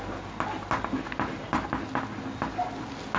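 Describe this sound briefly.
Chalk writing on a chalkboard: an irregular series of sharp taps and short scratches as the word is written stroke by stroke, about a dozen in all, over a faint low hum.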